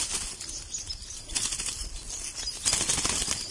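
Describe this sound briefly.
A bird flapping its wings among bushes and twigs in three short rustling bursts, struggling where it is held or caught.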